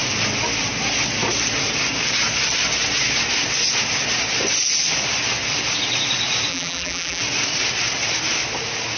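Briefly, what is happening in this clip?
Damp cloth rubbing and wiping over the plastic side panel of a Honda Activa scooter, buffing toothpaste over fine scratches.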